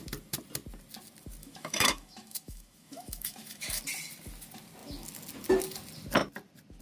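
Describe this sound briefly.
Cleaver chopping garlic on a thick wooden chopping board: many irregular, sharp knocks of the blade striking the wood.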